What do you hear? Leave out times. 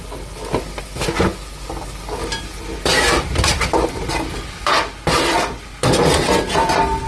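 Diced carrots and bell peppers sizzling in an old, well-worn pot as they are stirred, with the spoon knocking and scraping against the pot many times.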